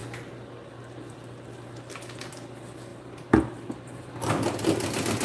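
Metal fork stirring a sauce in a stainless steel mixing bowl: a single knock about three seconds in, then a quick run of clinks and scrapes of the fork against the bowl that ends in a sharper strike.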